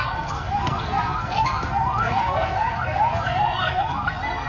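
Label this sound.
siren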